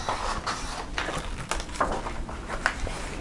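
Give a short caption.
Stiff paper pages of an old spiral-bound fashion album being turned and handled: scattered paper rustles and soft page flips.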